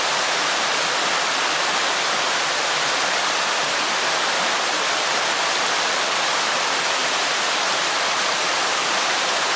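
Steady rush of water from a small waterfall and a stream cascading over rocks, an even, unbroken sound.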